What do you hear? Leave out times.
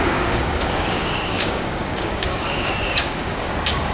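Car assembly-line shop-floor noise: a steady machinery hum with a thin high whine, broken by sharp metallic clicks and knocks at uneven intervals and a few short high tones.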